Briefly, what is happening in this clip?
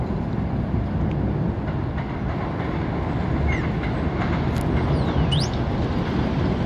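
R62A subway train rolling in along an elevated steel structure.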